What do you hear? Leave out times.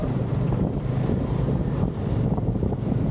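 Motorcycle running steadily on the move, with road and wind noise.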